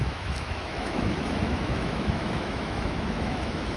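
Wind buffeting the microphone in uneven gusts, a low rumble with no steady tone.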